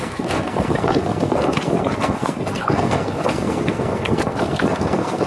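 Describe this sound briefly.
Wind buffeting the microphone over water splashing and sloshing against the hull of a sit-on-top kayak as it is paddled through choppy sea, with the paddle blades dipping in on alternate sides.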